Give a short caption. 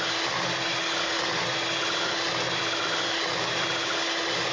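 Sunbeam Mixmaster electric hand mixer running steadily at one speed with a constant motor hum and whine, its beaters whipping thick chocolate frosting in a glass bowl.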